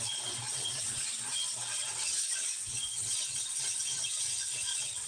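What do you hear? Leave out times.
Handheld electric angle grinder grinding the steel of a used drum-brake shoe, throwing sparks: a steady, high-pitched grinding hiss. The shoe is being ground down to bare metal before new lining is fitted.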